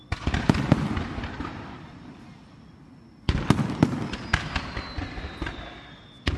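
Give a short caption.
Japanese aerial firework shells bursting overhead.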